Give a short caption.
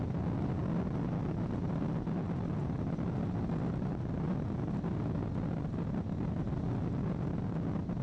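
Cabin noise of a Boeing 777-200ER rolling along the runway, heard from a window seat by the wing: a steady, loud rush of jet engine and airflow noise over a low rumble, with no clear rise or fall.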